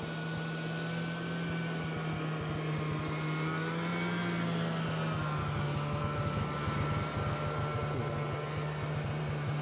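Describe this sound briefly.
Snowmobile engine running steadily as it travels along a groomed slope.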